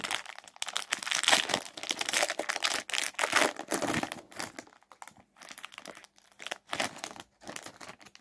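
Foil baseball card pack wrapper being torn open and peeled off a stack of cards: dense crinkling and tearing for about the first five seconds, then sparser crinkles.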